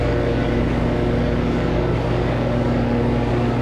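Snapper Pro walk-behind mower's engine running at a steady speed while mowing, an even engine hum with no change in pitch.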